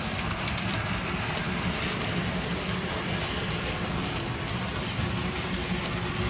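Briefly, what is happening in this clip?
N scale model freight train rolling past on the layout: a steady rattling rush of small wheels on the track.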